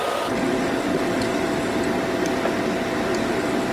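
Steady background hum and hiss with a faint, thin whine, whose pitch drops abruptly about half a second in. No distinct handling sounds stand out.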